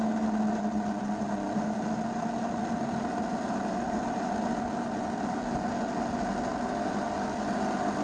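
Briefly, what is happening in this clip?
Model train running along its garden track, heard from on board: a steady mechanical whine over rolling wheel noise.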